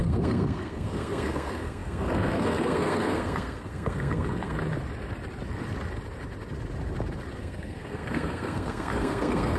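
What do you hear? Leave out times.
Wind rumbling on a phone's microphone and skis scraping over groomed snow while skiing downhill.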